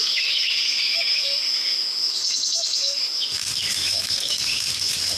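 Night forest ambience: a steady high insect drone with short bird trills and small repeated chirps. About three and a half seconds in, the crackling of a fire starts.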